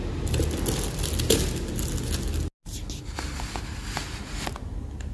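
A cardboard cake box being handled: soft rustling with scattered light clicks and taps. The sound cuts out completely for a moment about halfway through.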